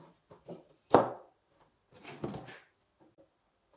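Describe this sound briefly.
Pine boards being handled and set into place: scattered wooden knocks and scrapes.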